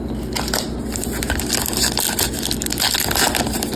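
A 2024 Topps Heritage baseball card pack wrapper being torn open and crinkled by hand, in a run of crackling rips that grow louder, the loudest over the last second and a half.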